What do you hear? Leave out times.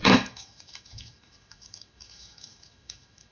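Aluminium kitchen foil crinkling and crackling as it is crumpled, cut with scissors and wrapped around a wire armature, in on-and-off handling rustles.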